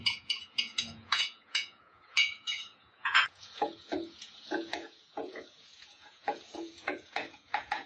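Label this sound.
spatula stirring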